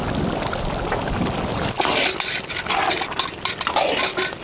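Mutton keema curry bubbling in a large pan, a steady simmer; about two seconds in it turns to sharp, irregular crackling and spitting as the thickened keema sizzles.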